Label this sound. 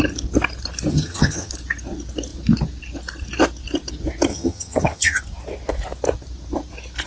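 chewing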